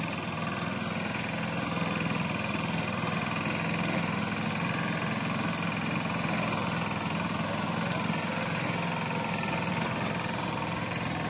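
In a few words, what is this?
tractor engine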